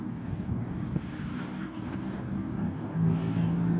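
Low engine rumble from a motor, with a steady hum that comes in louder about three seconds in, and wind on the microphone.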